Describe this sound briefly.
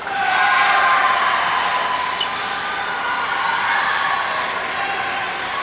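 Table tennis ball clicking off bats and the table in short doubles rallies, with voices shouting and cheering between points.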